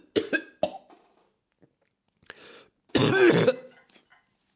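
A man coughing and clearing his throat: a few short coughs in the first second, then one loud cough about three seconds in.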